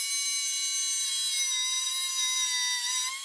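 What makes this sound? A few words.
router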